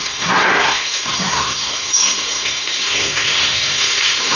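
Hot oil sizzling steadily in a small pan as green chillies are added to a tempering of mustard seeds, curry leaves and ginger. A single sharp clink comes about two seconds in.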